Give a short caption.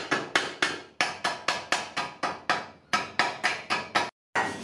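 Stick welding with Lincoln 8018 low-hydrogen rods.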